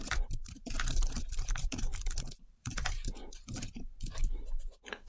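Typing on a computer keyboard: rapid key clicks in three runs separated by brief pauses, as a line of code is typed out.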